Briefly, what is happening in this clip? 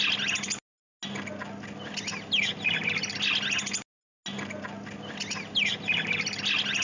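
Budgerigars chattering and squawking, with one sharp downward whistle in each phrase, over a steady low hum.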